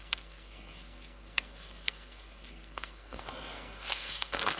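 A plastic bag of breadcrumbs crinkling as it is handled, with a few faint clicks first and a louder burst of crinkling about three and a half seconds in that lasts over a second.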